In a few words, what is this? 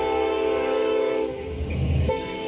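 train horn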